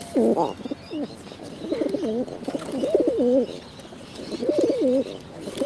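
Pigeons cooing close up, a run of wavering, low calls that come in bouts with short pauses between them.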